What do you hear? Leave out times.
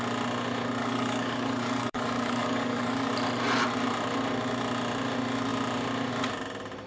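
Drill press motor switched on with a click, running with a steady hum.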